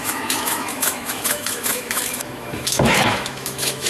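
Spice jar shaken over raw chicken breasts on a parchment-lined baking sheet, a quick run of rattling shakes about four or five a second. About three seconds in comes one louder scrape and rustle, followed by a few more light shakes.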